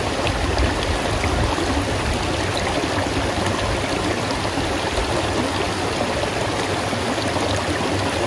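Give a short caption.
Water spilling down a concrete dam wall into a pool and running over rocks, a steady rushing.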